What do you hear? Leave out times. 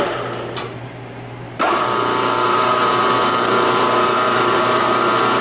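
A drilling machine running steadily as it drills holes in a half-inch aluminum plate, a mechanical whine made of several steady tones.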